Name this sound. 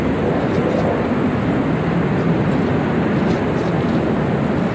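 rushing noise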